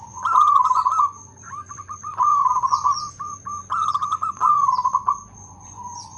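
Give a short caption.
Zebra dove (local perkutut) singing: a run of short coo phrases made of quick pulses, one after another with brief pauses between them.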